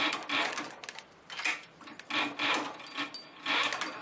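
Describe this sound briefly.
Cowboy CB-4500 leather sewing machine, run slowly on its servo motor, putting stitches one at a time through several layers of thick saddle leather: about ten separate stitch strokes, unevenly spaced, with quiet between them.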